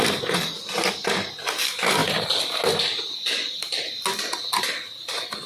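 Irregular clicks, taps and rustles of stripped wires being handled and worked into the screw terminals of a plastic relay socket, with a screwdriver meeting a terminal screw near the end.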